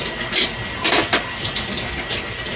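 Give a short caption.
Metal tongs clicking and scraping against a frying pan as dough balls are turned in oil: scattered sharp clicks.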